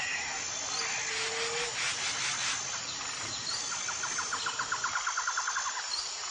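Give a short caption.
Tropical jungle ambience: a steady high insect drone.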